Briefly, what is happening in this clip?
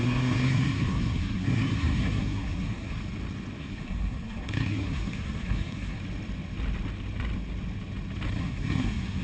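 Motorcycle engines running under way in a group ride, heard from a helmet-mounted camera. The engine note rises and falls several times as the throttle changes.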